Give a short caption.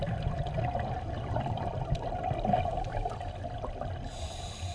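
Scuba diver breathing through a regulator underwater.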